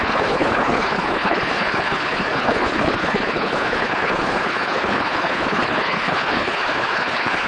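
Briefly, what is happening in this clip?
Loud, steady rush of wind buffeting the microphone, mixed with the biplane's engine running in flight.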